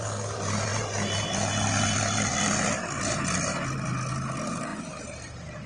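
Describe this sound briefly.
Mahindra tractor diesel engines running and working under load as a trolley of earth is hauled, with rattling and scraping from the loaded trolley and the JCB backhoe.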